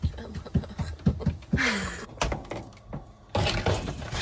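A drowsy person woken in bed giving a few short low grunts and a falling groan, then a sharp click and a spell of rustling from bedding and movement near the end.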